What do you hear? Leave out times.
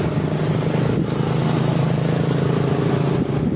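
A motor engine running steadily, mixed with wind noise on the microphone.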